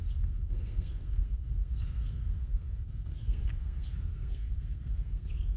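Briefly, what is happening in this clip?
Birds chirping, many short quick calls scattered throughout, over a steady low rumble.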